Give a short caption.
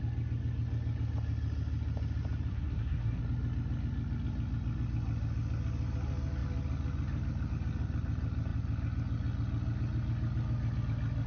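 Truck engine running steadily, a deep even rumble with a fast regular pulse.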